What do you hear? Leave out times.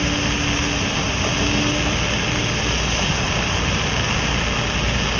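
Lesli All Inclusive 120 firework fountain spraying sparks with a steady hiss.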